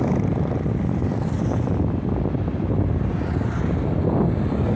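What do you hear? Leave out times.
Steady wind rumble on the microphone of a phone carried along a street on the move, with the murmur of moving traffic underneath.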